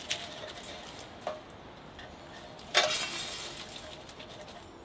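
Cast iron Petromax dutch oven and its lid knocking against each other as they are handled over the fire: three metallic clanks with a short ring, the loudest about three seconds in.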